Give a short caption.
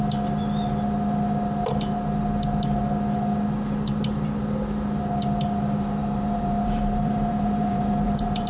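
Computer keyboard typing: scattered single key taps.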